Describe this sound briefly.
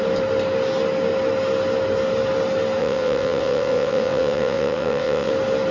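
A few faint ticks.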